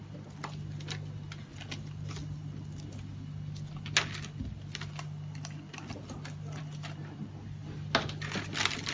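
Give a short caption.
Irregular light clicks and rattles of reagent bottle caps and pump tubing being handled.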